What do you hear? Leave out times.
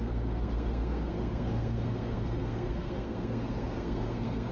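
Taiwan Railway EMU3000 electric multiple unit pulling away from the platform and gathering speed, wheels rumbling on the rails.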